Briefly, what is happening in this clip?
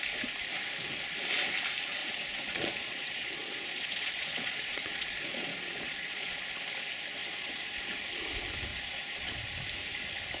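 Steady, faint outdoor hiss.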